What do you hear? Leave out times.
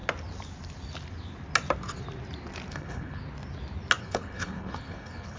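A pot of curry cooking over a fire on a clay stove while a ladle stirs it: a steady low rumble.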